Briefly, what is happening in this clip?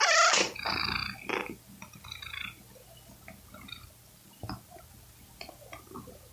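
Tabby cat purring steadily while suckling on a fleece shirt, with soft clicks from its mouth working the fabric.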